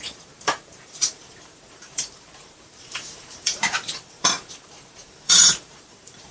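Chopsticks and spoons clicking and scraping against bowls and dishes in scattered light taps, with one louder clatter about five and a half seconds in.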